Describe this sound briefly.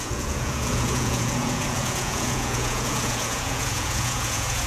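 N-gauge model trains running on the track: a steady high motor whine with the rattle of small wheels on the rails.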